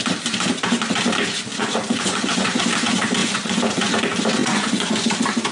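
A cat pawing again and again at a cat food container, a run of quick, irregular light taps and scratches.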